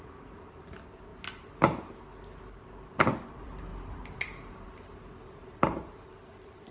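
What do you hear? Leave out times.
Small plastic e-liquid dropper bottles being handled and uncapped.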